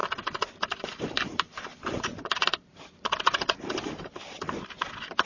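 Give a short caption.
Kitchen scissors repeatedly snipping through pickled mustard greens on a wooden cutting board, a fast run of sharp clicks with light scraping.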